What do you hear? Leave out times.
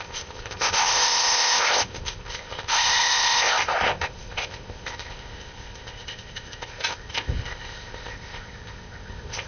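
Metabo cordless drill running into plywood in three short bursts, each spinning up quickly.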